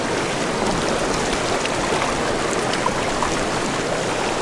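Small, shallow mountain river flowing, a steady rush of water.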